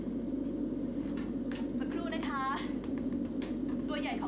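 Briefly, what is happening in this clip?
A steady low drone throughout.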